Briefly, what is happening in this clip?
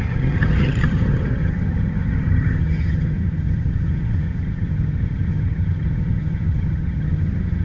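Can-Am Maverick X3's turbocharged three-cylinder engine running, heard from inside the cab over a heavy low rumble.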